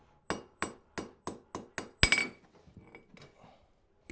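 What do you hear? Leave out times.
Hand hammer striking a red-hot steel bar on an anvil as the bar is forged and bent into a hooked handle bale.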